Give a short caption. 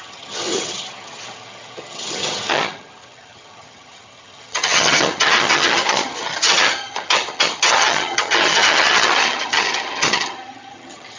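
Wire oven racks being slid into an electric oven, metal scraping and clanking on the rack supports. A few separate clanks come first.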